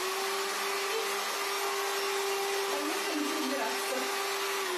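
Ginzzu cordless stick vacuum cleaner switched on: its motor spins up quickly and runs with a steady whine and airflow hiss, then is switched off about four and a half seconds in and winds down, its whine falling.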